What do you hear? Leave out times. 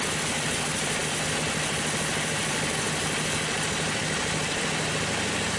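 Sawmill bandsaw running and ripping lengthwise through a gmelina (white teak) log as the carriage feeds it, a loud, steady saw noise over a machine drone.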